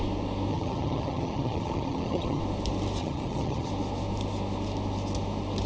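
Chef's knife trimming fat and sinew from a whole raw beef sirloin on a plastic cutting board: faint soft squishing of meat being cut and pulled, with a few light clicks, over a steady low hum.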